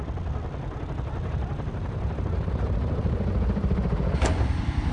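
Helicopter in flight, its rotor and engine noise a steady low rumble, with one brief sharp click about four seconds in.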